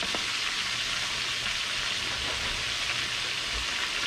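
Breaded venison backstrap pieces deep-frying in a pan of hot oil, a steady even sizzle of bubbling grease with a few faint ticks.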